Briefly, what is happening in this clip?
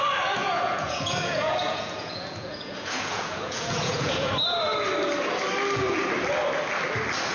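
Men's volleyball being played in an echoing gymnasium: sharp ball hits and thuds, with players calling and shouting.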